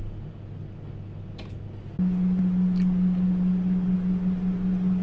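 A steady low electrical or mechanical hum. About one and a half seconds in, a quieter, deeper hum gives way suddenly to a louder, higher-pitched one, with a soft thump shortly after the start.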